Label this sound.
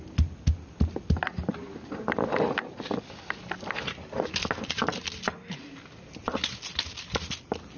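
grinding stone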